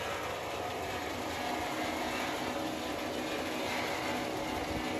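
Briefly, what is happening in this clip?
Sawmill machinery running steadily as a saw cuts through timber.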